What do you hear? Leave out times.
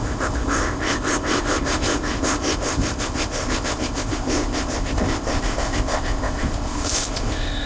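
Wax crayon colouring on paper: quick back-and-forth strokes making a steady scratchy rubbing.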